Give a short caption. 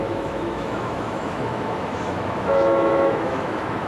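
Air horn of an approaching NJ Transit GP40PH-2B diesel locomotive sounding a multi-note chord.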